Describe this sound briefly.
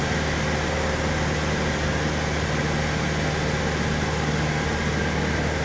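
Cessna 152's four-cylinder piston engine and propeller droning steadily in flight, heard inside the cabin with a constant rush of airflow noise.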